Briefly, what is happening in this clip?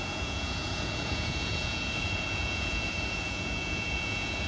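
Antonov An-225 Mriya's turbofan engines running at taxi power as the aircraft rolls slowly, a steady loud jet whine of several high tones over a low rumble.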